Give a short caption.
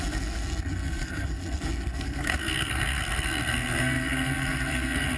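Wind buffeting a fat bike's handlebar-mounted camera microphone, with the rolling noise of fat tyres on pavement, starting just after a brief silence.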